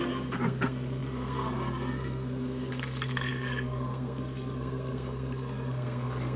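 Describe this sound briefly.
JCB 3DX backhoe loader's diesel engine running steadily as it digs soil and loads it into a tractor trolley.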